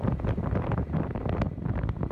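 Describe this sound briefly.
Wind buffeting the microphone of a camera on a moving scooter, loud and gusty.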